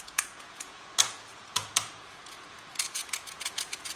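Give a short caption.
Small screwdriver scraping and clicking against the plastic impeller housing and cover of a submersible cooler water pump, scratching out dirt and silt that have caked inside and jam the impeller.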